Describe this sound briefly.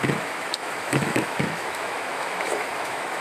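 Eating by hand: fingers working rice on a ceramic plate and chewing.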